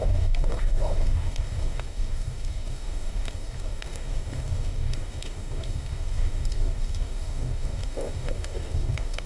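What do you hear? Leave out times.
Muffled underwater ambience over a reef: a steady low rumble of moving water with irregular murky swells and many scattered sharp clicks.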